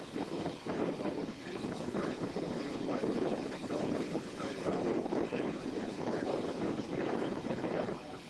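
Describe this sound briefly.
Steam-hauled excursion train in motion heard from the locomotive's side window: a continuous rumble and rush of wheels on rail and wind, with a rough, irregular clatter as the train runs close alongside a standing train of coal hopper wagons.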